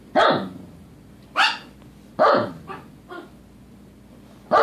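Dog barking: four sharp barks spread over a few seconds, with two softer, shorter barks just after the third.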